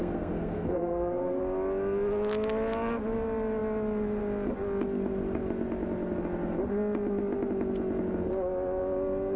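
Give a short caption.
Kawasaki Z900's inline-four engine through an Arrow full-system exhaust, heard from the rider's seat while riding. The engine note climbs and falls back several times.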